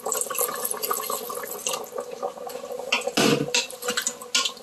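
Hot water poured from a kettle into the stainless steel inner pot of an Instant Pot, trickling and dripping onto the beef. Then a wooden spoon stirs and knocks against the pot a few times, the loudest knock about three and a half seconds in.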